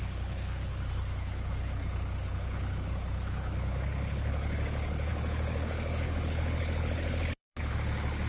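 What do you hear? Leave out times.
Massey Ferguson 135 tractor's engine running steadily while driving, with a low, even drone.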